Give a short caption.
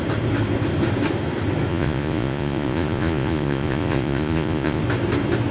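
An oil-paint brush tapping and stroking on a stretched canvas, a run of many quick, light ticks, over a steady low room hum.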